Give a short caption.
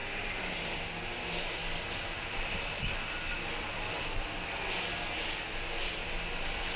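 Steady background hiss with faint, irregular light taps of a paintbrush dabbing acrylic paint onto paper in short, light strokes.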